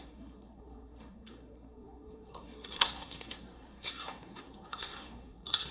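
Crisp chips being bitten and chewed with a mouth. The crunching grows louder about three seconds in, as a string of sharp, irregular crunches.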